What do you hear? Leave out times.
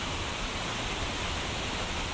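Waterfall noise throughout. First a tall, 70 m waterfall gives a steady, deep rush of falling water.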